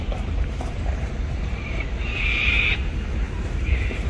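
Sulphur-crested cockatoos screeching: one harsh, noisy call of most of a second about halfway through, the loudest sound, then a shorter one near the end.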